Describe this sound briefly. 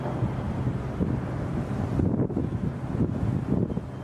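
Wind buffeting the microphone over a steady low hum.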